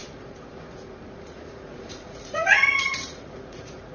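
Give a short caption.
Coins clinking against each other and small steel bowls as they are picked up and set down, in scattered short clicks.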